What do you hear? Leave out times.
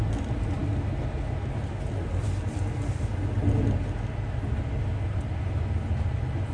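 Running noise of a moving passenger train heard from inside a couchette car: a steady rumble of wheels on rails.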